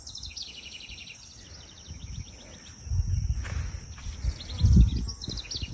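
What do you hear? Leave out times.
Insects trilling in short bursts of fast, evenly repeated high chirps.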